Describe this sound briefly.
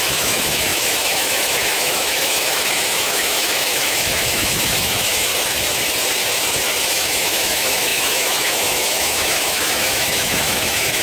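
Torrential cloudburst rain pouring onto a street, a dense, steady hiss of rain.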